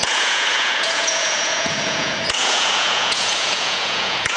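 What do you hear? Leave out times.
Pelote basque paleta rally.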